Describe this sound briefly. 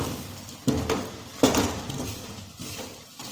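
Wooden spatula stirring and beating thickening amala (yam flour paste) in an aluminium pot.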